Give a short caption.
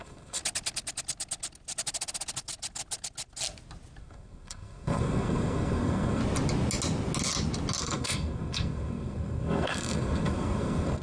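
Small metal clicks and clinks of screws, bracket and a hex key as a stepper motor mount is assembled and screws are turned by hand.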